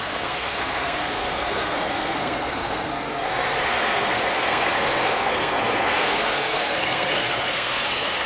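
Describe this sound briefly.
Oxy-fuel cutting torch of a portable CNC flame-cutting machine hissing steadily as it cuts through steel.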